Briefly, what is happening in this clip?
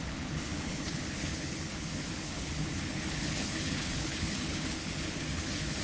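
Bacon strips sizzling on a hot flat-top griddle as more strips are laid down.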